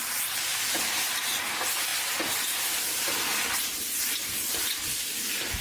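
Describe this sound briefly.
Chow mein noodles and vegetables sizzling in a hot wok with a steady hiss as they are stir-fried, stirred and tossed with a metal wok spatula.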